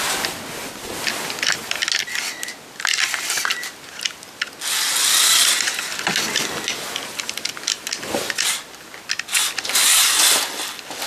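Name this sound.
toy motor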